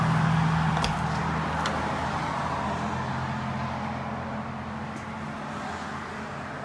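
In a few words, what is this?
vehicle engine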